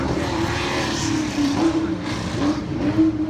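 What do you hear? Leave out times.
Classic race cars' engines revving on a wet circuit, the pitch rising and falling as they accelerate and lift.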